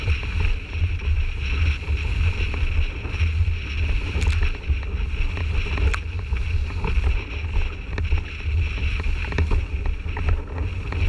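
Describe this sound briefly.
Wind buffeting the microphone of a boom-mounted action camera, with water rushing and splashing under a windsurf board sailing at speed.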